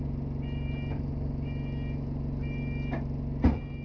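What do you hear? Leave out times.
A bus engine idling at a stop.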